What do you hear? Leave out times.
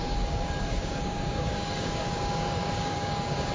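Steady jet aircraft noise on an airport apron: a constant high whine over a low rumble and hiss.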